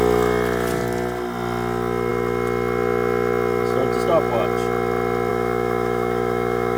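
Viair 400P 12-volt air compressor running steadily with a loud, even hum, just switched on and airing up four tires at once through a manifold.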